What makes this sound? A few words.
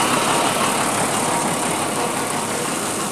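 water truck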